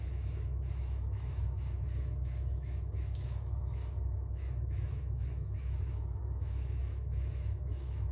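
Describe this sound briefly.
Aerosol spray-paint can hissing as a covering coat goes on, the hiss breaking off briefly again and again between passes, over the steady low hum of a running fume extraction fan.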